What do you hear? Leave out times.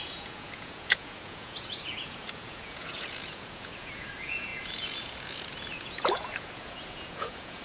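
Birds calling and singing over a quiet outdoor background: short chirps and two dense trills.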